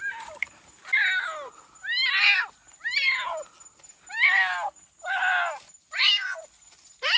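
Kitten meowing over and over, about seven loud cries roughly a second apart, each falling in pitch: the distress cries of a kitten caught in a mouse trap. A few sharp clicks come just before the cries begin.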